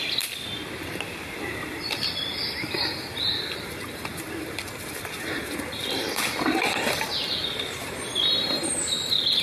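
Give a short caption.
Knife blade scraping along a stick in quick repeated strokes, carving curled shavings for a feather stick.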